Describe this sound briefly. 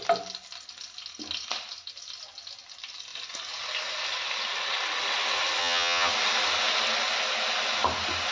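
Hot oil sizzling in a nonstick kadai as whole spices and dried red chillies fry for the tempering, with the spatula scraping and tapping against the pan.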